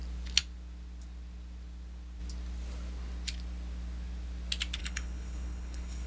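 Sparse, faint clicks of a computer mouse and keyboard over a low steady hum, the loudest single click about half a second in and a quick run of about five clicks around four and a half seconds in.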